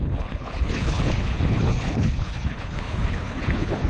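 Wind blowing on the microphone over the rush of breaking surf and foamy wash in the shallows. It starts abruptly just after the start and stays loud and steady.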